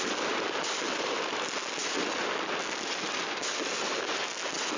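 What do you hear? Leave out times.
Aerial fireworks going off in a dense barrage: many quick bangs over a steady crackle from the bursting shells.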